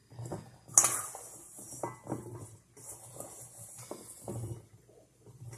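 Hands tossing oiled acorn squash pieces in a stainless steel bowl: irregular soft knocks and rustles of the pieces against the metal, with a sharper knock about a second in.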